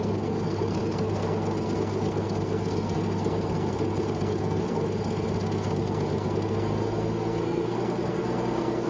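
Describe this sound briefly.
1948 Ryan Navion's piston engine and propeller running at low taxi power, heard from the cockpit: a steady, loud engine drone.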